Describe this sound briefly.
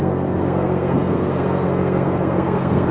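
Steady low drone of the passing lake freighter Tecumseh's engines, several steady tones growing slightly louder as the ship draws nearer.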